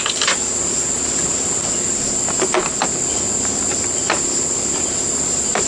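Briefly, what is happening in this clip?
Insects drone steadily at a high pitch. Over it come a scattering of short, sharp clicks and taps from metal tools and parts being handled on a chainsaw.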